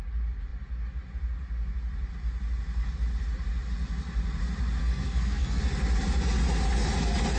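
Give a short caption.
BNSF freight train approaching, led by GE Evolution-series diesel locomotives.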